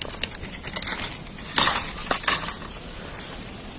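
Crackling, crinkling rustle of dry grass and scattered small clicks as a just-hooked snakeskin gourami is landed and handled, with a louder rustle about two seconds in.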